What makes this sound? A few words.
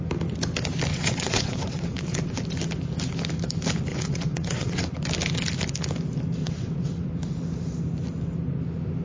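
dog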